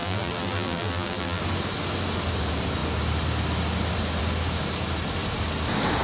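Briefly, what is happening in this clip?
Steady low hum of motor vehicle engines idling with traffic noise around them.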